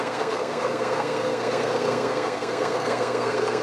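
Milling machine spindle running steadily, with a steady hum, as a short drill bit cuts into the metal disc to start a hole.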